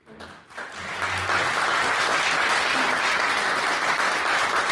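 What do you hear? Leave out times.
Audience applauding.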